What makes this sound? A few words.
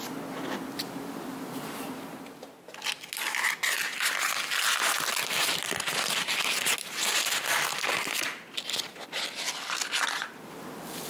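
paper liner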